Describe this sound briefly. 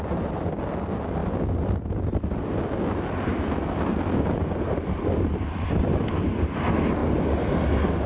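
Lockheed C-130H Hercules's four Allison T56 turboprop engines and propellers droning through a low approach and touch-and-go on the runway, with a steady low hum underneath.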